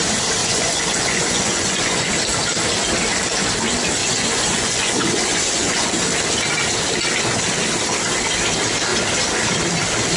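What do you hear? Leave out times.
Water running steadily, with a few light clicks and knocks.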